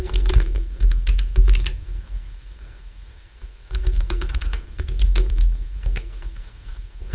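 Typing on a computer keyboard: two runs of quick keystrokes with a pause of about two seconds between them, then a few more keys near the end, over a low steady hum.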